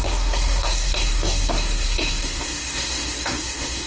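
Wooden spatula knocking and scraping against a plate and a frying pan as food is scraped in and stirred, over chicken pieces sizzling in the pan. About three light knocks a second, fading toward the end.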